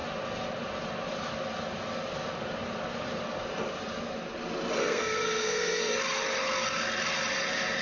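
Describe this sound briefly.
Milling machine spindle running.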